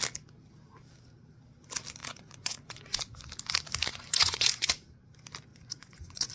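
Plastic wrapping on a small trading-card pack crinkling and tearing as fingers pick at it and peel it open: a couple of sharp clicks at first, then a run of crackling about one and a half seconds in, and more near the end.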